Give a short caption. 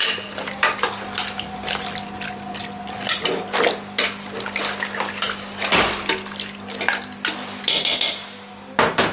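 A long metal spoon clinking and scraping against the inside of a metal pressure cooker while stirring chunks of beef, tomatoes and water, in irregular knocks and scrapes.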